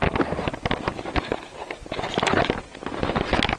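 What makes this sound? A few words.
rustling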